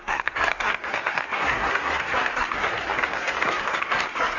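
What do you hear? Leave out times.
A large audience applauding, a dense, steady clapping that goes on without a break.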